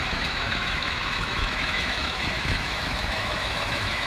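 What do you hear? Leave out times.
Model train running along its track, heard from on board one of its wagons: a steady rumble and clatter of wheels on the rails, with a high whine that rises and falls.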